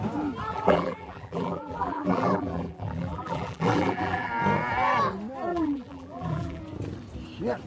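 Spotted big-cat cubs growling in a run of short calls that rise and fall in pitch, with the longest and loudest about three and a half to four and a half seconds in.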